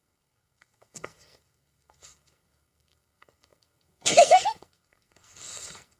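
A small dog at play: a few faint taps, then one short, loud, high-pitched squeak about four and a half seconds in, followed by a softer hiss.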